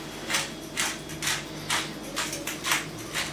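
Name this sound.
spice jar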